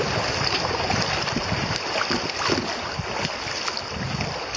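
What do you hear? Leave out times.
Choppy river riffle water rushing and slapping around a kayak, heard close to the water from the boat's deck, with wind buffeting the microphone.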